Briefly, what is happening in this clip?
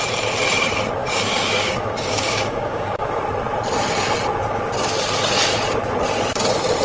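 A hand-held turning tool cutting a spinning wooden workpiece on a wood lathe, giving a continuous rasping scrape as the shavings come off.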